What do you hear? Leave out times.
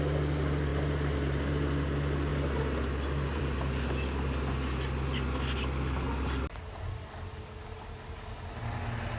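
Diesel engine of heavy earthmoving machinery running.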